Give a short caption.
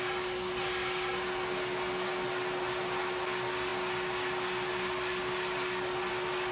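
Glass bead sandblast cabinet running, a steady hiss of the blast nozzle over a constant hum, as it blasts loose, flaking material off a tractor three-point-hitch top link tube.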